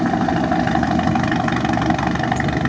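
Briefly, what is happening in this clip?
Off-road vehicle engine running.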